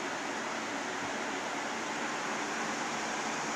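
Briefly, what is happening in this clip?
A fan running: a steady, even rushing noise with no change in pitch.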